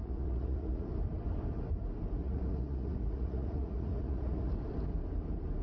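Steady low rumble inside the cockpit of an Airbus A300-600 rolling along the runway after landing: engine, airflow and wheel noise with no distinct events.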